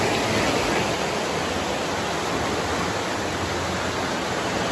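Fast spring-fed stream rushing over rocks, a steady, even water noise.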